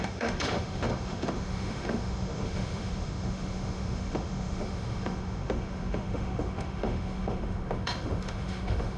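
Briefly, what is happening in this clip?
Scattered short metallic clicks and clinks of a hand screwdriver and lock hardware being worked on a door's edge plate, a few a little louder than the rest, over a steady low hum.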